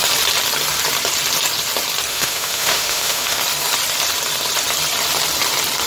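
Freshly added broccoli and fried chicken nuggets sizzling in hot oil in a wok while a spatula stirs them, with frequent light clicks and scrapes of the spatula against the pan.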